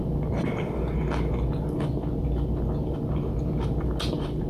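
A person chewing a rice-paper spring roll close to the microphone, faint wet mouth sounds with about five short sharp clicks, over a low steady hum.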